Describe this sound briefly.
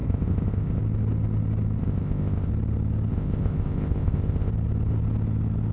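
Aircraft engine droning steadily with a low hum, heard from inside the cabin.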